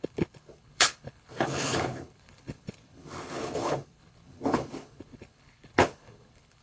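Craft tools being handled on a wooden tabletop: a sharp knock about a second in, three scraping rubs, and another sharp knock near the end.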